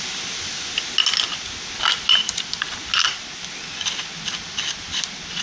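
Sharp metal clicks and clinks of a Farmall H engine's steel connecting rod cap, with its new bearing insert, being handled and fitted onto the rod bolts. The clicks come in three quick clusters, the loudest about one and a half seconds in, then fainter ticks follow.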